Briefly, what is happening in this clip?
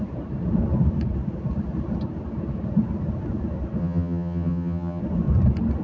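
Steady low rumble of a car driving along a road, engine and tyre noise heard from inside the cabin, with a few faint clicks.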